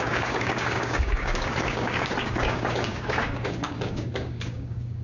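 Audience applauding, the claps thinning out and dying away about four and a half seconds in.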